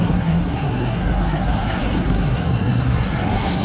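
A motor vehicle engine idling steadily, with a low, rapidly pulsing rumble, and faint brief high tones now and then.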